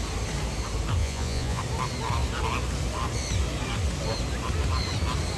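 Birds calling: many short repeated calls with higher chirps above them, over a steady low rumble.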